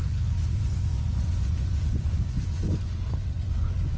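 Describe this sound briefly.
Pickup truck engine running steadily under load as it tows a Volkswagen Beetle on a chain. The Beetle's seized rear brake keeps one rear wheel locked, so it slides over the ground instead of turning.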